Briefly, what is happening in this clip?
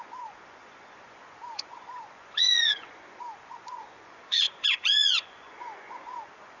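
Birds calling.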